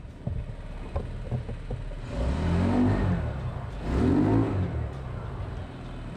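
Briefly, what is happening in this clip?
150cc GY6 scooter's single-cylinder four-stroke engine idling steadily, its flooding carburetor float fault cured.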